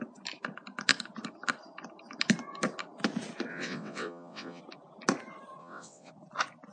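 Small plastic Lego pieces clicking and tapping as figures are set onto the studs of a clear Lego light brick: a string of irregular sharp clicks, faint.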